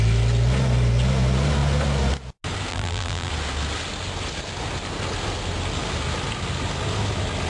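Land Rover engine revving and rising in pitch as the vehicle pulls away up a muddy track. It breaks off suddenly about two and a half seconds in. After that comes a Land Rover Discovery 3 crawling through deep muddy ruts, its engine lower and quieter under a steady hiss.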